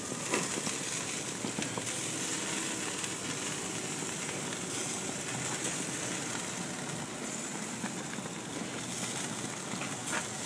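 Barbecued ribs sizzling on a grill: a steady hiss with a few faint pops.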